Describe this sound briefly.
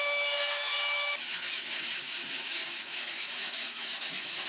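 Festool electric sander running against a plywood edge, with a steady hum.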